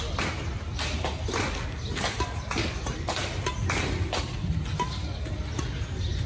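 Outdoor badminton rally: badminton rackets striking the shuttlecock with sharp pops, several of them leaving a short string ping, amid the scuffs and steps of players' shoes on the concrete court. A low steady rumble lies under it all.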